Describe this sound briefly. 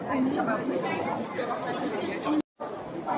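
Many visitors chattering at once in a large indoor hall, a steady babble of overlapping voices.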